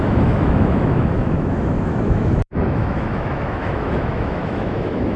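Wind rushing steadily over an action camera's microphone, with surf breaking on the beach. The sound drops out for an instant a little before halfway.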